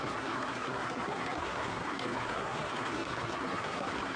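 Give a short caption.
Steady rainfall: an even hiss of rain with scattered drop ticks.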